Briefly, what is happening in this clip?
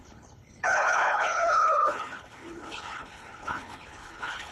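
Cattle mooing.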